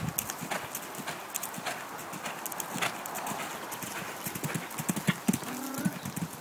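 Horse cantering on a sand arena: hoofbeats as a quick, uneven run of dull thuds, with the loudest thuds just before five and a half seconds in, around a jump over a fence.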